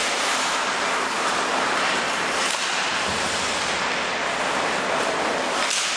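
Steady loud running noise of a rail vehicle moving along the track, with two sharp clicks, one about halfway through and one near the end.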